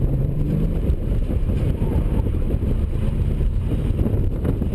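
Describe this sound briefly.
Porsche 997 Carrera's flat-six engine heard from inside the cabin under hard driving.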